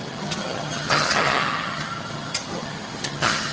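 Leg extension machine being worked through reps: sharp clicks and clanks of the weight stack and lever arm every second or so. A loud, effortful breath out comes a little over half a second in.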